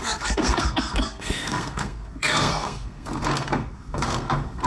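Hand ratchet wrench turning a stubborn, rusty bolt: irregular metallic clicks and clanks, with a couple of duller knocks about half a second and a second in.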